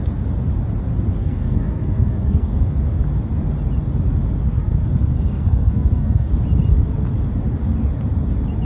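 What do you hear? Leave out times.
Steady outdoor ambience: a low rumble under a continuous high-pitched insect drone.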